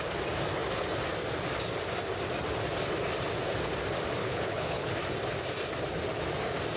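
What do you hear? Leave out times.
Freight train wagons rolling steadily past on the rails, a continuous rumble with wheel clatter.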